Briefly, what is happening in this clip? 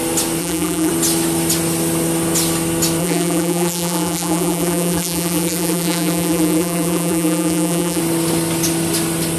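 Automatic facial tissue box packing line running: a steady machine hum with frequent short, sharp clicks from the packing mechanism and conveyors.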